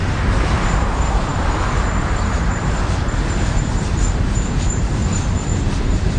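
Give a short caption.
Freight train rolling steadily past, a continuous low rumble of steel wheels on rail, with a thin high whine coming and going over it.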